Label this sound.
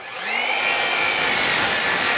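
miter saw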